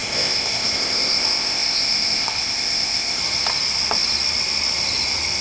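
Crickets chirping, a steady high-pitched trill with repeated short pulses. A few faint clicks come in the second half.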